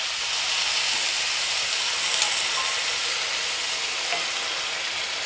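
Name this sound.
water pouring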